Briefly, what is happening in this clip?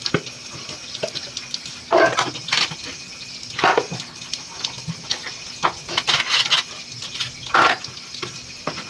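Dishes being washed by hand.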